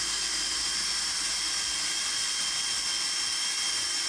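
Cordless drill running at a steady speed with a steady high whine, its center drill boring into the broken-off end of a screw to make a centered starter hole.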